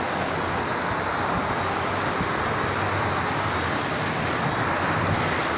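Steady rushing of road traffic, probably tyres on a wet road, swelling slightly near the end.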